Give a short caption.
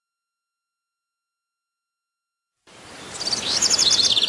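Silence.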